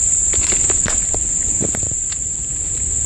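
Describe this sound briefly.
Steady high-pitched drone of insects, unchanging throughout.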